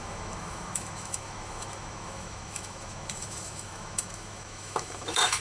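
Small knife peeling a garlic clove: a few faint scattered ticks, then a short burst of louder scraping near the end.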